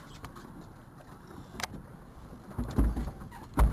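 Clothing rubbing against the camera's microphone: low rustling, then heavy low thuds about three seconds in and again near the end.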